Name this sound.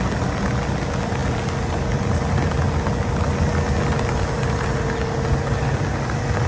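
rain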